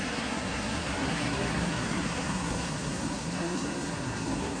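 Heavy truck's diesel engine running steadily under load as it hauls a large crawler excavator on a lowboy trailer, over a constant hiss.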